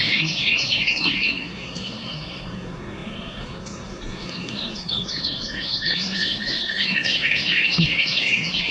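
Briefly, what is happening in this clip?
Rapid runs of high, repeated chirps from wild creatures in the creekside trees.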